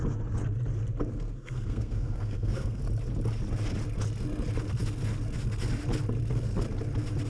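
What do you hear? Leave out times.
Mountain bike rattling and clattering down a rough dirt trail, with a heavy steady wind rumble on a chest-mounted action camera's microphone.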